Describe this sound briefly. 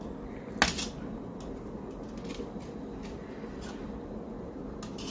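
Sharp clicks and snaps as a precision screwdriver pries off the bottom cover of a Dell XPS 13 laptop and its plastic catches pop free.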